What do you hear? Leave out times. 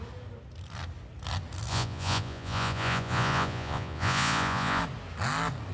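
Lifted mud truck's engine revving hard again and again, its pitch climbing and dropping in quick surges as it spins its big tires through the dirt.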